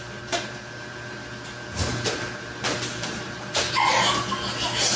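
A wooden ruler and marker handled on fabric laid over a table, making a few light knocks and scrapes over a steady faint hum. There is a louder stretch of handling noise about four seconds in.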